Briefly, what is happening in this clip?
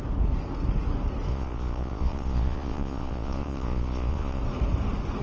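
Wind rushing over the camera microphone and a mountain bike's tyres rolling on pavement, a steady low rumble.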